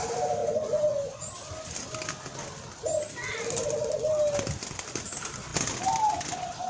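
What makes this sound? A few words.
dove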